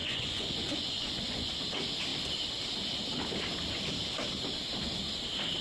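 Steady high drone of insects, with a few scattered knocks from goats' hooves on the slatted wooden floor of the goat house; the loudest knock comes right at the start.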